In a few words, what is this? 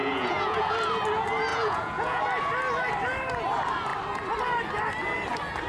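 crowd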